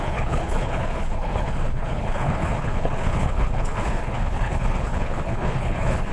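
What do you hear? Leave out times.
Steady engine and road noise of an intercity bus heard from inside the passenger cabin, with a low engine hum.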